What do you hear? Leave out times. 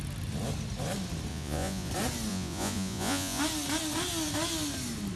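Several motorcycle engines running together in a low, steady rumble.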